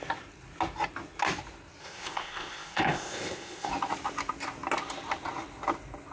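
Handling noise as a USB riser cable is routed along an aluminium mining-rig frame and plugged into a PCIe riser card: a few sharp clicks and knocks, the loudest about two and a half seconds in, then a run of light rattling and rubbing.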